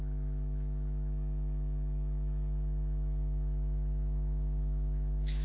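Steady electrical mains hum in the recording: a low buzz made of several evenly spaced steady tones. There is a short breath-like hiss near the end.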